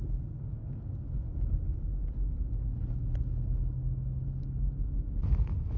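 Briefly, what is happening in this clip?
Vehicle engine and road noise, with a steady low hum, while following a snowplow in a white-out.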